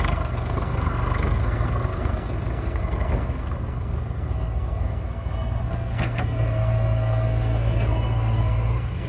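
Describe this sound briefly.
Diesel tractor engines running, with their pitch and level rising and falling as a tractor pulls a trolley loaded with murum away and another tractor moves in. A few short metallic clanks sound over the engines.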